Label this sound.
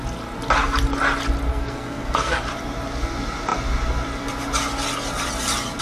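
whisk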